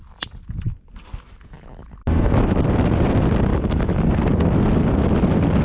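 A few faint clicks and knocks, then an abrupt cut about one and a half seconds in to a loud, steady rush of wind buffeting the microphone.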